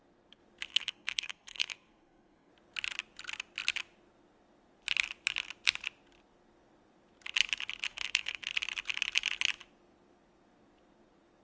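Typing on a Geonworks Frog mechanical keyboard with lubed Alpaca v2 linear switches in an aluminum plate: short runs of keystrokes with pauses between them, a longer fast run past the middle, and a single keystroke near the end.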